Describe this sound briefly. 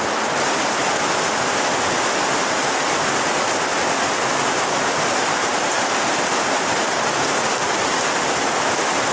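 Heavy rain falling on a pond, a steady, even hiss of countless drops on the water.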